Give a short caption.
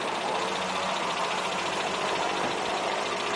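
A 1980 Ford Fiesta Supersport's engine idling steadily, heard close to the camera.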